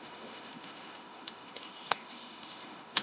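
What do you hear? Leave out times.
Scattered small clicks, ticks and crinkles of fingers handling a plastic slime jar, pressing and peeling back its foil seal and poking into the slime. A few sharper ticks stand out.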